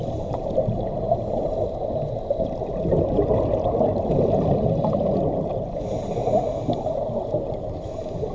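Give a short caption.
Underwater sound heard through a waterproof camera housing: the muffled, continuous bubbling and gurgling of scuba divers exhaling through their regulators, with a dense rushing of water.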